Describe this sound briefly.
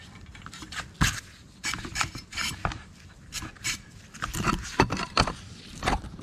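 Hand wire brush and rag scrubbing a rusty steel rod on cardboard in quick rasping strokes, with a few sharp knocks, clearing surface rust before priming.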